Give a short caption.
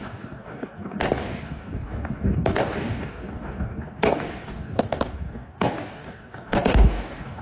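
A small 16-shot consumer firework cake firing its shots one after another.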